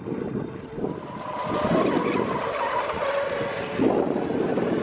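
Radio-controlled model boats running at speed across the water: a high, wavering motor whine over the rushing hiss of hulls and spray, getting louder about one and a half seconds in.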